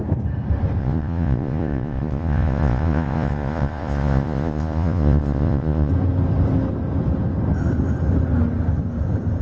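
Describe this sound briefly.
A VIA Rail P42DC diesel locomotive and its stainless-steel Budd passenger cars rolling past at close range as the train pulls into the station, with a loud steady rumble of wheels on rail and repeated sharp clicks.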